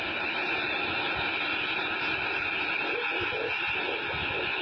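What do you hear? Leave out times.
Steady, loud machinery noise: a constant rumble and hiss that holds the same level throughout.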